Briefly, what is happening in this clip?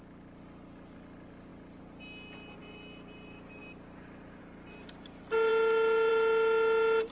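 Steady car engine and road hum heard from inside a vehicle.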